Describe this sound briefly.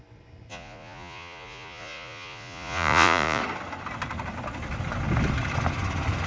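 Crash-damaged GMC pickup's engine running as the truck is driven, revving in bursts.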